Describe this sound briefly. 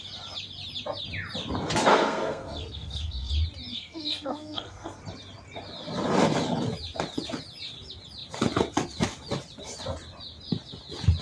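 Domestic turkeys in a yard: faint wing-flapping and scuffling as a strutting tom mounts a hen, with a few clucks, over a constant background of small birds chirping.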